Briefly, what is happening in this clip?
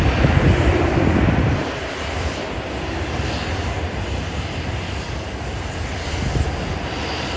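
Airliner engines running across an airfield, in a series of short cuts.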